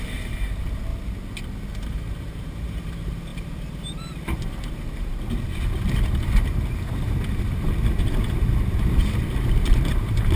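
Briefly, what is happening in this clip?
Suzuki mini truck's engine running, heard from inside the cab.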